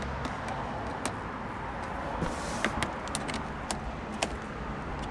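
A hand screwdriver turning side-skirt screws into the car's sill, giving light, irregular clicks and taps over a steady background hiss.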